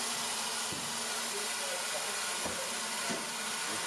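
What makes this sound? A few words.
electric motor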